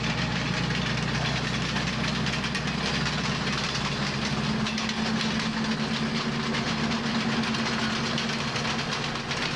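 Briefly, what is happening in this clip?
Union Pacific 844's steam-hauled train rolling by at speed: a continuous rumble of wheels on rail with clickety-clack over the rail joints.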